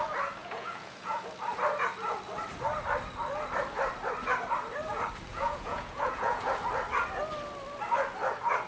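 A pack of dogs barking together, many short overlapping barks and yelps coming several a second without a break.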